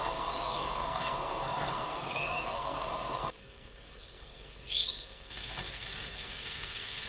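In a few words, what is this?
stir-frying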